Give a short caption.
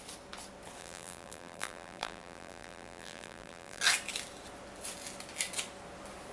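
Scattered clicks and short rattles from a spice container being opened, handled and shaken.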